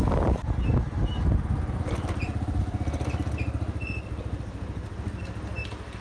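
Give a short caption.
Motorcycle engine running while the bike is ridden along a road, with wind buffeting the microphone.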